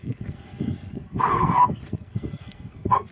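A person's heavy, voiced breathing from hard exertion on a climb: one long strained exhale about halfway through, then three quick panting breaths near the end.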